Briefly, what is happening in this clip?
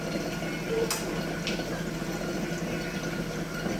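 Water circulating in a saltwater reef aquarium: a steady bubbling and trickling over a low hum.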